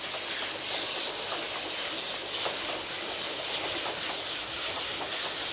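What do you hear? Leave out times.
Half-size replica of the K-1 Garratt steam locomotive working past on 15-inch gauge track: a steady rushing hiss of steam exhaust with a fast flutter.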